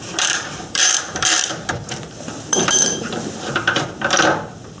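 Ratchet wrench with a 24 mm socket clicking in several short runs of strokes while unscrewing a radiator cooling fan switch.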